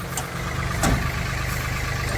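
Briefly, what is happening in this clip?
An engine idling steadily, with a few scattered knocks and clatters.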